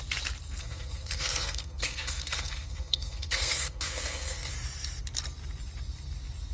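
Aerosol can of WD-40 sprayed through its straw onto a chainsaw chain in short, irregular bursts of hiss, the can nearly empty. A steady low hum runs underneath.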